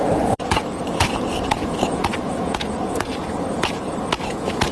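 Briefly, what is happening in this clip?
Wooden pestle pounding chillies, garlic and salt in a mortar.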